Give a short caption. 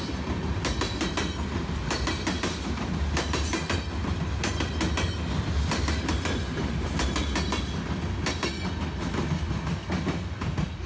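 Freight train of open-top hopper cars passing close by: a steady rumble with a rapid clickety-clack of steel wheels over rail joints.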